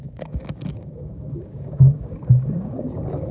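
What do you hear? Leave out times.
Water heard through a phone microphone sealed in a waterproof case held underwater: a muffled, low, rumbling wash that swells and fades, with scattered sharp knocks and clicks as the case is moved about.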